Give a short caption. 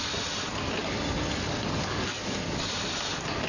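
Factory floor noise from cable-making machinery: a steady low hum under a hiss, with scattered faint clicks.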